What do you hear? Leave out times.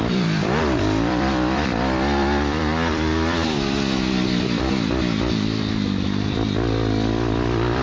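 Thumpstar 190 pit bike's single-cylinder four-stroke engine being ridden hard, revving up and dropping off again and again as the throttle opens and closes and the gears change, with clatter from the bike over the rough ground.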